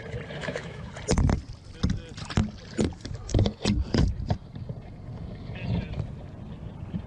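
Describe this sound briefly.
Muffled underwater rumble as a wire crab pot with a camera on it is hauled up through the water.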